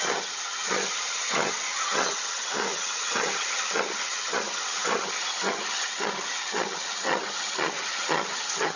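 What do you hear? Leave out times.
Steam tank locomotive pulling away and accelerating past with its train.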